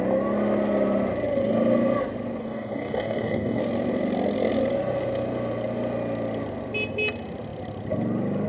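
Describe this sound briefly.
ATV engine running under load, revving up and down as the quad works along a muddy trail.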